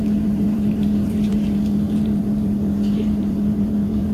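Steady low electrical hum from a running appliance, with faint crackles as a crisp, cheese-filled crepe is torn in half by hand.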